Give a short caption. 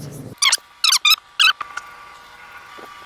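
Wax applicator sponge squeaking as it is rubbed over a smooth waxed metal panel.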